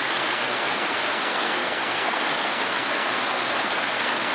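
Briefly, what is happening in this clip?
Small waterfall pouring down a rock face and splashing into a pool and over rocks: a steady, even rush of falling water.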